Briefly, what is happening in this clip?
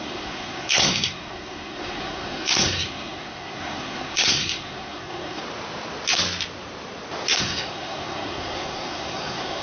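Shots from a .25-caliber Benjamin Marauder PCP air rifle, heard from beside the target at 50 yards as pellets strike the paper and backstop.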